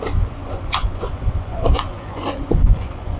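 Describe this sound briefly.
Close-miked chewing of a lime wedge dipped in salt: irregular wet clicks and small crunches in the mouth.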